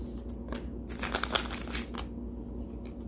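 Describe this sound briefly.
Clear plastic bag crinkling as it is handled, alongside trading cards being shuffled.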